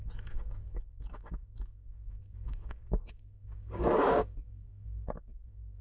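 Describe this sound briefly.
A silicone spatula stirs and presses a thick sugar slime mixture in a glass bowl, giving a run of short, sticky crackles and clicks.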